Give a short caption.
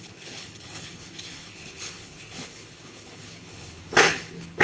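Hard clatter of cleaning tools being handled, a broom and a metal-poled mop knocking against hard things.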